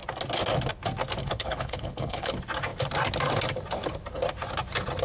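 2008 Mini Cooper's plastic dashboard trim cover beside the air-conditioning vent being pried off with a small flat screwdriver: a quick, irregular run of plastic clicks and rattles as it is worked loose.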